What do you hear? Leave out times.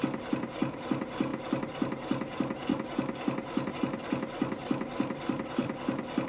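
YHM CF Series CNC spring-coiling machine forming compression springs from 0.35 mm wire at about 200 a minute.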